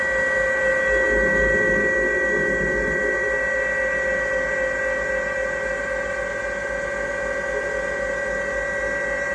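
GT27 CNC gang-tool lathe cutting a test part under flood coolant: a steady high spindle whine over the hiss and splash of coolant. A rougher, lower noise joins for about two seconds near the start.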